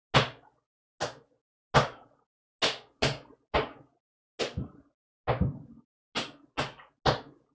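Sneaker soles striking a concrete floor in a clogging double toe step: about a dozen sharp taps at an uneven, slow pace, some in quick pairs.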